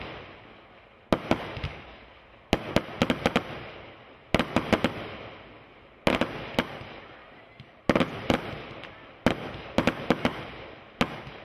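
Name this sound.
firework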